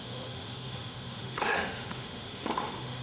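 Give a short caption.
Tennis balls being struck and bouncing on a hard court: a handful of sharp pops at irregular intervals.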